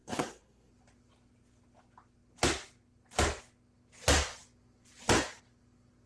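Plastic milk jug being flipped and landing on a concrete floor: two lighter knocks, then four sharp smacks about a second apart.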